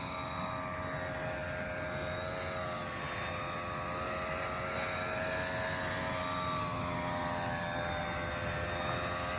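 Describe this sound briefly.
Foamboard P-51 Mustang RC plane's motor and propeller in flight: a steady whine that drifts slightly in pitch as the plane flies around.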